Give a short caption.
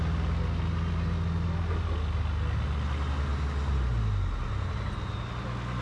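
Modified Nissan Patrol ute's engine pulling at low speed up a rocky climb.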